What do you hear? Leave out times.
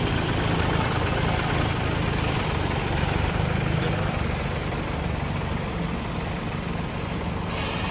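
Solis 2516 compact tractor's diesel engine revved in several blips.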